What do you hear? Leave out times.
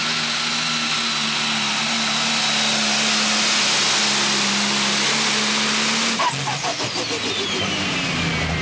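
Pro Stock pulling tractor's turbocharged diesel engine running at full throttle through a pull.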